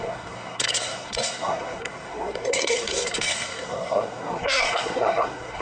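A protection-trained dog biting and grappling with a decoy in a padded bite suit: scattered sharp cracks and short nasal cries, with a louder burst of cracks and cries about four and a half seconds in.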